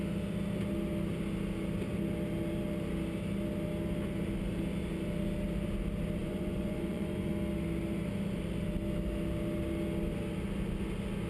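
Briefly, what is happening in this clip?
John Deere 75D excavator's diesel engine and hydraulics running steadily under load, heard from inside the cab as the operator works the boom and bucket; the drone rises and falls a little as the hydraulics are worked.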